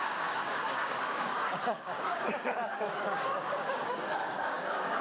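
Audience of many people talking over one another, with laughter mixed in: a steady, loud hubbub of chatter.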